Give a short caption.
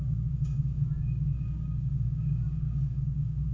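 Steady low hum that stays constant throughout.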